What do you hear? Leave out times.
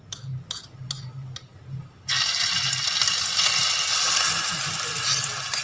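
Whole spice seeds dropped into a tiny pan of hot oil, with a few light spoon taps.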